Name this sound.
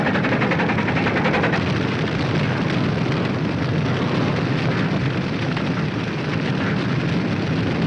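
fire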